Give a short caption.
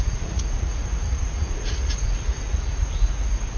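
A few sharp, irregular clicks of a ratchet turning an oil-filter cap socket to snug a new spin-on oil filter. Underneath are a steady high insect buzz and a low rumble.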